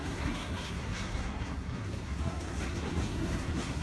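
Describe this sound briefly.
Union Pacific diesel freight locomotives passing close, a loud steady engine drone with a high whine.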